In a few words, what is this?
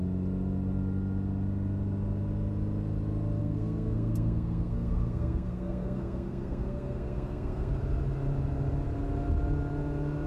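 car engine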